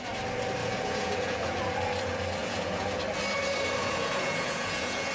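Meat and bone bandsaw running steadily, its blade cutting through beef pushed into it by hand. A sharp click near the end.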